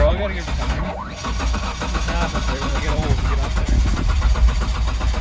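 Mitsubishi SUV engine idling steadily just after being coaxed into starting, with a cold-start-like idle.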